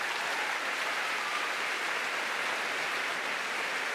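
Audience applauding, a steady dense clapping without a break.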